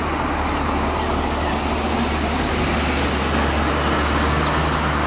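Steady low rumble of road traffic, with a faint short chirp near the end.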